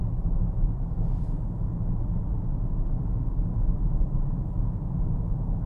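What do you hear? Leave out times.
Car driving at a steady pace: a constant low rumble of road and engine noise.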